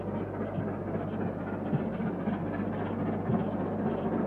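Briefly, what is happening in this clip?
Two NSWGR 35 class steam locomotives double-heading a train as it passes.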